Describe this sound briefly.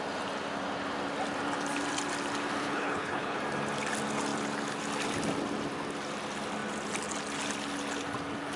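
Inland motor tanker ship passing close by: a steady low hum from its engine under a continuous rush of water and wind noise.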